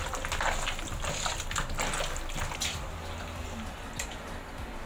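Hands squishing and turning flour-coated marinated quail pieces in a plastic bowl: wet squelching with short sharp clicks that thin out after about three seconds, and one more click a little after four seconds.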